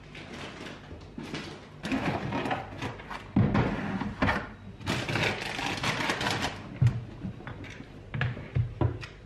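Plastic grocery bags crinkling and a canvas tote rustling as groceries are unpacked, with light clicks of items set on a countertop and one sharp knock about three and a half seconds in.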